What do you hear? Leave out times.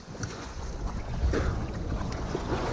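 Water sloshing and splashing with wind noise on the microphone, broken by a few sharp knocks.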